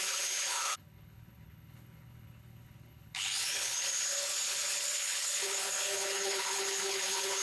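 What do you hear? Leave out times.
Handheld electric angle grinder running under load against the rusty sheet-steel of a hopper: a steady high motor whine over the scrape of the disc on metal.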